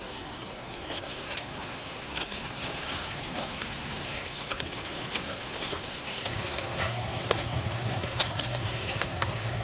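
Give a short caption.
Sliced onions and whole spices sizzling in oil in a metal karahi, stirred with a metal spatula that clicks and scrapes against the pan.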